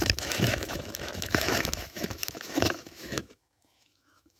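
A paper burger wrapper crinkling and tearing as it is handled and opened, cutting off abruptly about three and a half seconds in.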